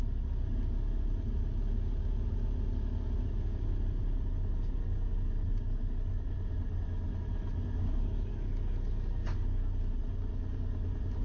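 Autozam AZ-1's mid-mounted 657 cc turbocharged three-cylinder engine running steadily at low revs, heard from inside the cabin as a deep, even rumble. A couple of sharp clicks come in the second half.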